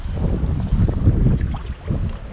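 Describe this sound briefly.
Wind buffeting the microphone over the sloshing of hands groping in a shallow rock pool.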